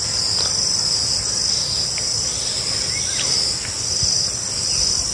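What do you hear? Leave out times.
Steady, high-pitched chorus of insects trilling in fields and trees.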